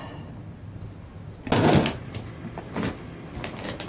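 Handling noises of a phone being moved and set in place: a short scraping rustle about two seconds in, followed by a few light clicks and knocks.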